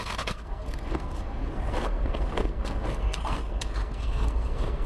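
Close-up biting and chewing of a frost-covered block of ice: dense, irregular crunches and crackles as the ice breaks between the teeth, over a steady low rumble.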